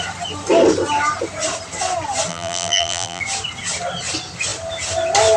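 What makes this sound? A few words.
bird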